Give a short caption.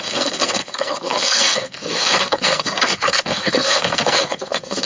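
Cardboard shipping cartons being handled: flaps and an inner box scraping and rustling against the outer box.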